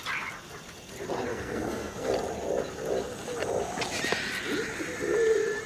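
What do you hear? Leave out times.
Animal calls in repeated chattering bouts.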